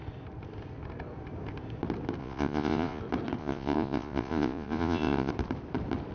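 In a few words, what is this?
fireworks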